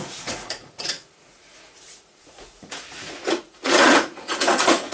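Kitchen items being handled: a few soft clatters and knocks, loudest about three and a half to four and a half seconds in.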